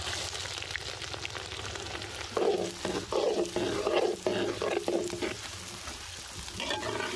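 Shallots frying in hot sesame oil in a large metal pan, with a constant crackling sizzle. A metal ladle stirs them, scraping against the pan in a run of repeated strokes from about two and a half to five and a half seconds in, and again near the end.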